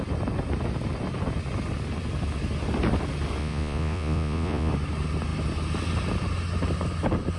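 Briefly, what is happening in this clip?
Cat log skidder's diesel engine pulling a loaded boat trailer out of the surf, under wind buffeting the microphone and the wash of breaking waves.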